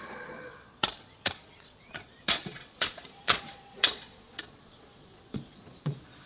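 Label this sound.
chicken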